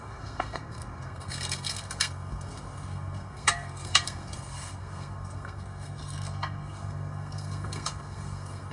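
Forks clinking against a frying pan and plates, a handful of light separate clinks over a steady low hum.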